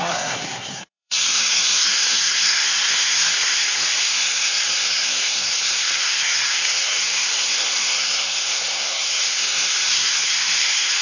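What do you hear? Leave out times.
Handheld angle grinder with a flap disc grinding the steel blade of a machete.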